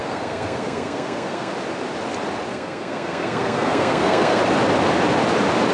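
Steady outdoor rushing ambience, like wind or distant surf, with no distinct events; it grows louder about four seconds in.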